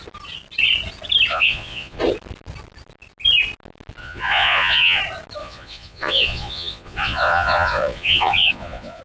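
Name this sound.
chicken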